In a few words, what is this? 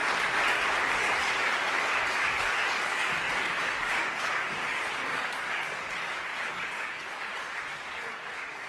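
audience applause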